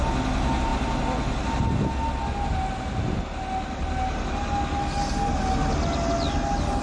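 Truck-mounted crane running at close range: a steady engine rumble with a high whine that shifts slightly in pitch a few times.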